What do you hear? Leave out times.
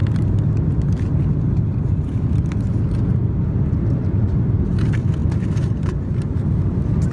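Steady low drone of an airliner cabin in flight, with aluminium foil crinkling in short crackles as the foil lid of a hot in-flight meal dish is peeled back.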